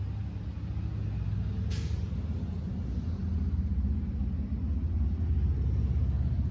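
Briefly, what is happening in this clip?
A heavy road vehicle's engine rumbling low and growing steadily louder as it nears.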